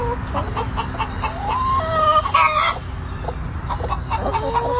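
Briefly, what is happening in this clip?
Hens clucking and calling, a steady scatter of short rising and falling clucks from several birds, over a steady high-pitched tone in the background.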